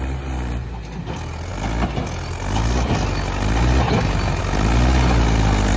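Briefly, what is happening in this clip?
Mahindra 575 DI tractor's four-cylinder diesel engine labouring under load as the tractor, dug into soft sand, strains to pull a loaded trailer.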